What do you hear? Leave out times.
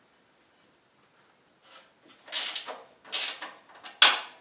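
Ratchet wrench and socket backing out the 12 mm bolts on a Honda HSS1332 snowblower's auger support bracket.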